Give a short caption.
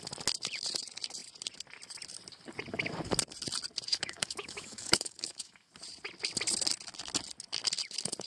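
Pekin ducklings peeping over and over in clusters of high calls, with scratchy rustling and sharp little taps close to the microphone as they move about in wood shavings.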